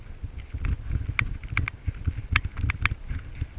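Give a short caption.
Mountain bike rolling fast over a rocky dirt trail, its frame, chain and parts rattling and clacking in quick irregular knocks over a steady low rumble of tyres on dirt.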